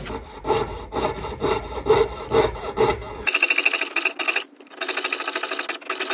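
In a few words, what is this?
jeweler's saw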